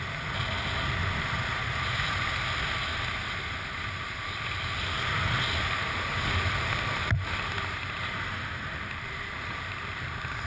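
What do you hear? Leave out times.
Skydiving wind noise on a helmet camera.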